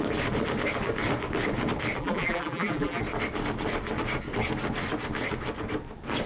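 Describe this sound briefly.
A small street dog spinning in circles after its tail on a bed.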